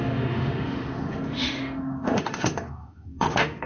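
Hands handling a glued strip of satin ribbon over a wooden table: a steady rustling hiss for about two seconds, then several short clicks and light knocks.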